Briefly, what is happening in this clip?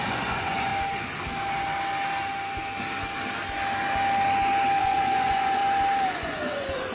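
Beldray corded bagless vacuum cleaner running with a steady motor whine and suction noise that rises and falls a little as the nozzle moves over the floor.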